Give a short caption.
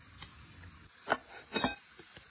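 A steady high hiss of the creekside woods runs under most of it, broken by a few sharp clicks and taps of kitchen tools.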